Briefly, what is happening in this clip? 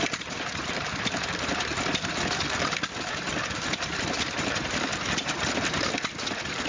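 Vintage stationary engines running with a fast, even mechanical clatter. First a 1926 John Deere engine belt-drives a small water pump.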